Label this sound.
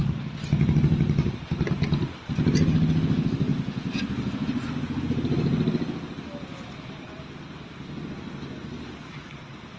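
motorcycle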